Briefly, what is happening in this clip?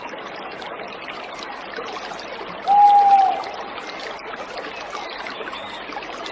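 Waterfall pouring into a pool: a steady, full rush of falling water.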